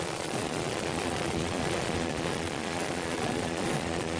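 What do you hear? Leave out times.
Helicopter engine and rotor noise heard from aboard the helicopter: a loud, steady wash of noise with a few steady tones running under it.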